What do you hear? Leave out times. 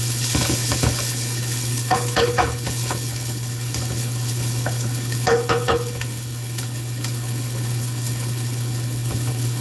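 Chopped onions sizzling gently in oil as they sweat in a stainless steel sauté pan, stirred with a wooden spatula that scrapes across the pan bottom a few times. A steady low hum runs underneath.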